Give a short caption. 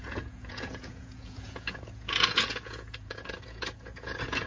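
Scattered metal clinks, clanks and scrapes from a floor jack and tire-change tools being handled.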